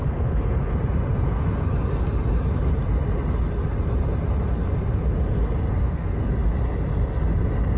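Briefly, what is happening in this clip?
Steady low rumbling noise that holds at the same loudness throughout, with no single event standing out.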